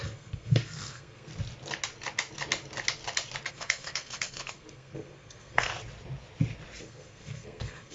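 Hand-held flour sifter clicking in a fast run of about six or seven clicks a second as flour is shaken out over dough, followed by a couple of soft knocks as the dough is handled on the mat.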